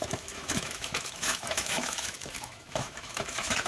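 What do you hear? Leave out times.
Cardboard Pokémon TCG Mystery Power Box being torn open by hand, the paperboard ripping and the packaging crinkling in a run of irregular crackles.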